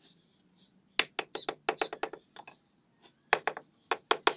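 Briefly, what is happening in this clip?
A hammer tapping freshly laid bricks down into their mortar bed to level them.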